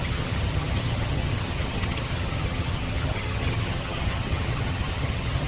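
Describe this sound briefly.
A cat chewing dry kibble, a few faint crisp crunches scattered through, over a steady low background rumble.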